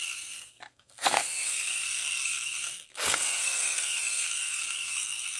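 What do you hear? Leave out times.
Toy car's friction flywheel motor spun up by hand several times, after a few faint clicks. Each run starts with a burst of whirring and buzzing and winds down with a falling pitch. The buzz comes from a small plastic piece rattling on the flywheel, a built-in engine-noise maker.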